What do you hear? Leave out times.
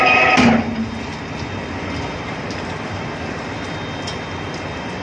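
Steady mechanical rumble of ship's deck machinery.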